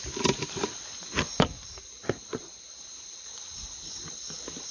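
Night crickets chirping steadily, with several sharp knocks and taps in the first two and a half seconds.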